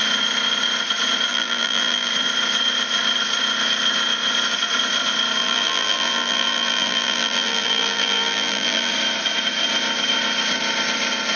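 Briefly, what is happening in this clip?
A JMT HBA330 automatic horizontal metal-cutting band saw with a 3 HP main drive running through an automatic cutting cycle.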